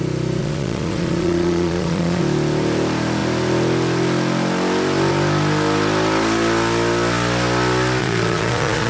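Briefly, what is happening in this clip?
Yamaha YFZ450R single-cylinder four-stroke engine in a Formula SAE car, revving up steadily under load on a chassis dyno.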